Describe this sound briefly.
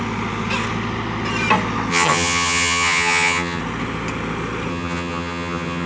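Diesel engines running steadily.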